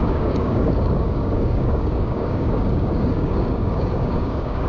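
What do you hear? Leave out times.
Wind buffeting the microphone and rolling noise from an e-bike riding along a paved pathway, with a faint whine of several steady tones.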